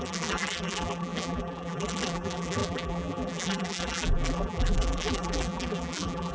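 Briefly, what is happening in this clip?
Panini Mosaic trading cards being handled and flipped through by hand: faint irregular clicks and short rustles of the glossy cards sliding and snapping against each other, with a few sharper single clicks. A faint steady hum runs underneath.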